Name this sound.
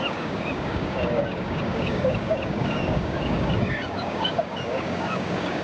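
gull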